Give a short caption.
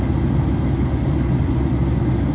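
Boeing 737-800's CFM56-7B jet engines and airflow heard from inside the passenger cabin: a steady, loud rumble with faint engine tones.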